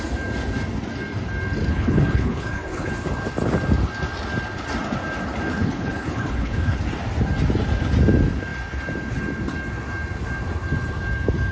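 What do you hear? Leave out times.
Loaded freight train of tank cars and covered hoppers rolling slowly past at about 5 mph. Its wheels give a steady low rumble on the rail, with scattered knocks and clicks as the trucks pass over joints, under a steady high-pitched tone.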